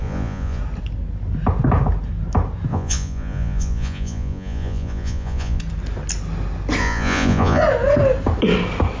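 Low room noise with scattered light clicks and rustles, then short non-word vocal sounds from a person's voice near the end.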